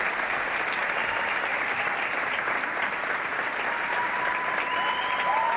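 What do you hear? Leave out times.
A large concert audience applauding steadily at the curtain call.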